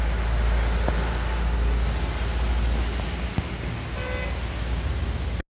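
Roadside traffic noise with a heavy low rumble, and a short vehicle horn toot about four seconds in. The sound cuts off abruptly near the end.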